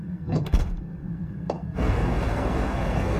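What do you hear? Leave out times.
A ship weighing anchor: the anchor chain rattles and clanks as it is hauled up through the hawsepipe over a low rumble.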